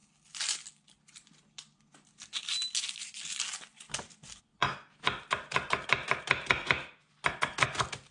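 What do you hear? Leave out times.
Kitchen knife cutting an onion on a wooden chopping board. Scattered single knocks and papery rustling of onion and garlic skins being peeled come first.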